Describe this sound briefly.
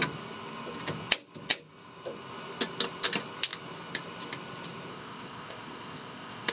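Scattered knocks, taps and clicks of someone climbing over wooden roof trusses and a step ladder, over a steady background hiss.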